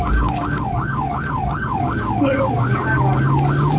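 Police cruiser siren in fast yelp mode, sweeping up and down about four times a second; it switches over from a slow wail right at the start. A low steady hum runs underneath.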